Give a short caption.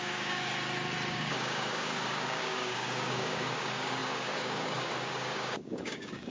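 Riding lawn mower engine running steadily under load while its deck cuts tall grass.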